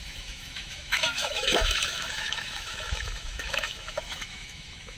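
Boiled ash gourd pieces and their hot water poured from an aluminium pot into a steel colander to drain: a splashing pour starts about a second in and tapers off after a few seconds, with one sharp metal clink near its start.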